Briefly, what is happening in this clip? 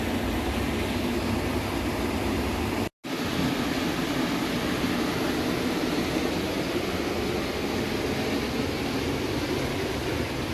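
Steady rush of river water pouring over a low weir.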